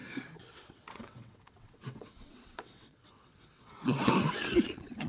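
Stifled laughter: short breathy giggles held back, then a louder, longer burst of laughter about three and a half seconds in.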